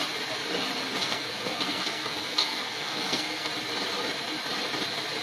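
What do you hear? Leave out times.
Electric coconut grater running: its motor-driven spinning steel grater head scrapes the flesh out of a half coconut pressed against it, a steady high whine with a grating hiss.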